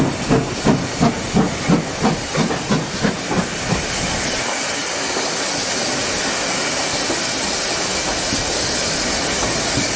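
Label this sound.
steam locomotive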